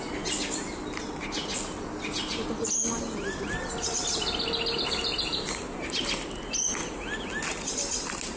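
Small birds chirping and singing faintly, with many short high calls and trills. A few sharp clicks come near the end.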